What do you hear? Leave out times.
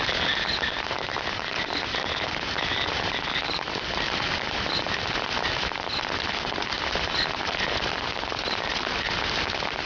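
Steady rain falling, with many close drop hits.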